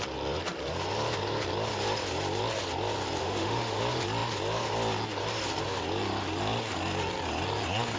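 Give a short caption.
Stihl FS-561C two-stroke clearing saw running at high revs as it cuts and mulches blackberry bramble.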